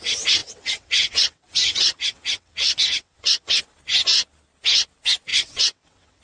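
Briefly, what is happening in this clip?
Snipes calling: short, harsh, high-pitched rasping notes repeated in quick irregular runs with brief gaps between them.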